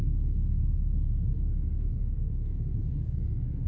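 Steady, loud low rumble of a vehicle on the move, with heavy wind and road noise on the microphone.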